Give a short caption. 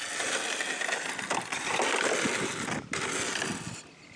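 Electric RC drag car with a brushless motor driven in spells of throttle, its too-low chassis dragging on the asphalt so the button-head screws underneath grind on the road. This comes as several loud spells of harsh scraping noise, with quieter gaps between them. The dragging makes the car go in circles.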